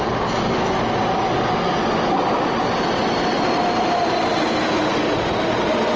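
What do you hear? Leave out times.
New York City subway train pulling into the station and braking, with steady wheel and car noise.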